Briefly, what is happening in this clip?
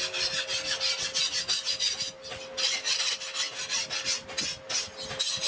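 Flat hand file scraping along the edge of a spring-steel knife blade in quick back-and-forth strokes, filing in the edge bevel.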